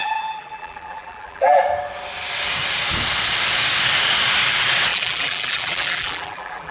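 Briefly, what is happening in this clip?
Steam locomotive whistle sounding two short blasts.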